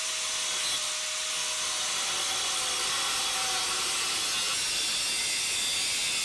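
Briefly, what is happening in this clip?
An angle grinder's cutting wheel cuts through the steel bottom lip of a Jeep Cherokee XJ's front cross member.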